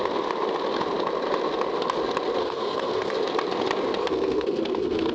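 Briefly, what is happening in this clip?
Hard plastic wheels of a Plasma Car ride-on toy rolling fast over a concrete path: a steady rumbling rattle with many small clicks.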